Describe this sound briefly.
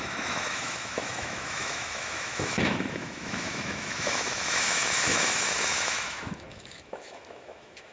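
Black Cat 'From the Heart' fountain firework spraying sparks with a steady hiss.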